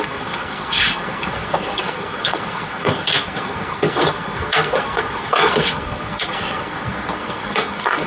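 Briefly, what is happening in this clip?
Screwdriver tightening the mounting screw of a CRT television's output transistor: a dozen or so faint, sharp clicks and ticks of metal on metal, irregularly spaced.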